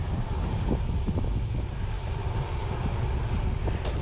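Wind buffeting the microphone of a camera on a moving road bike: a steady low rumble, with a few faint clicks a little before the end.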